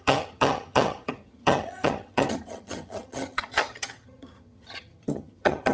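Pull saw cutting the protruding ends of glued-in wooden dowels flush, in quick back-and-forth strokes about three a second. The strokes pause about four seconds in, then a few more follow.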